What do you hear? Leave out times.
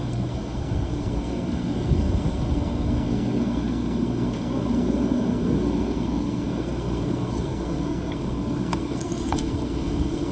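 A steady low mechanical hum, such as a distant engine running, with a few faint clicks.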